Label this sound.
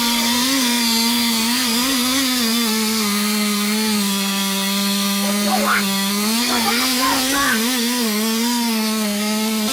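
chainsaw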